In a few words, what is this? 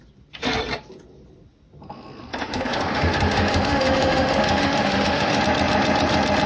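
sewing machine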